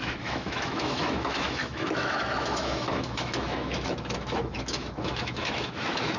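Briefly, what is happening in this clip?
Handling noise from work under a car: scattered clicks, rubbing and scraping as a power wire is pulled and fastened along the underside of the floor pan.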